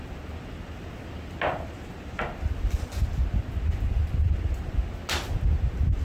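A few short, sharp knocks and crunches over a low, uneven rumble: a serving dish set down on a wooden table and people biting into toasted bread. There are two knocks about one and a half seconds in and a sharper crunch or click near the end.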